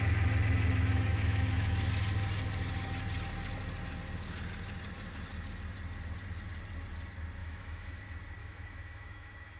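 Diesel locomotive engine running loud and close with a deep hum, then fading steadily as the locomotive moves away and the passenger cars it hauls roll past.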